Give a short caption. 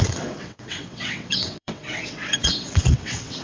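Sooty-headed bulbul giving short, high chirps again and again.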